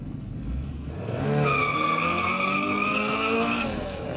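Drag-racing cars accelerating hard down a quarter-mile strip: about a second in, the engines rev up, rising in pitch, and a loud, steady tyre squeal lasts about two seconds before fading.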